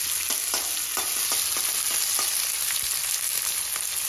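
Chopped onions, capsicum and green chillies sizzling in hot oil in a steel kadai as a metal spatula stirs them, with irregular clicks and scrapes of the spatula against the pan.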